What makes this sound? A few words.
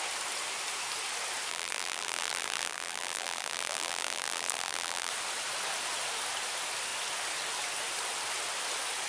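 waterfall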